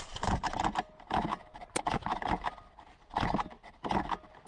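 Airsoft gunfire: irregular clusters of sharp clicks and rattles, with single sharp cracks about one and a half seconds in and twice near the end.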